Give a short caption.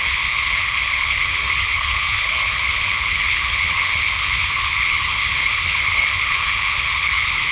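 A steady insect chorus: one continuous, unchanging high drone, over a faint low rumble.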